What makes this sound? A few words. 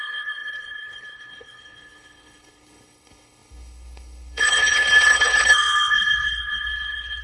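telephone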